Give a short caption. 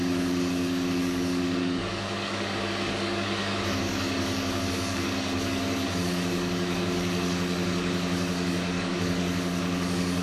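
Geared-head metal lathe starting up and running steadily while turning brass hex bar stock down to round for bushes. Its gear whine and hum shift in pitch a few times.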